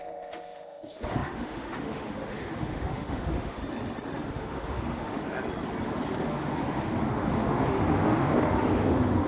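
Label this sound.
wind noise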